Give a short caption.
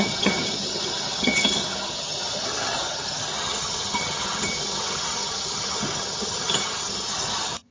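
Steady hiss of a gas torch flame, while hot steel screws are dipped into a glass jar of oil to blacken them.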